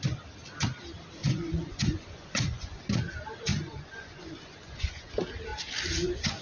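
A wooden stick tamping sawdust down into a metal tin stove, a sharp knock about twice a second. The sawdust is being packed hard so that it burns slowly.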